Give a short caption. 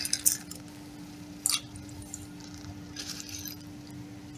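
Steel spoon clinking against a stainless steel bowl as fried boondi is spooned into the pani.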